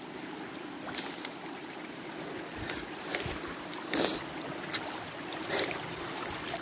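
Shallow stream water running steadily over rock, with scattered light cracks and knocks of footsteps and twigs in the brush.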